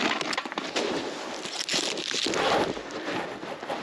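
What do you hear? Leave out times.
Charcoal briquettes clattering into a metal chimney starter.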